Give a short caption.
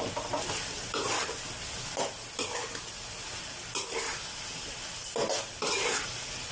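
Spatula scraping and knocking against a wok in irregular strokes while fried fish pieces are stirred through sweet and sour sauce, over a steady low sizzle from the pan.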